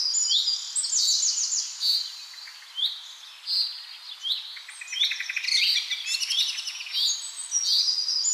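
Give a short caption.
Small songbird singing.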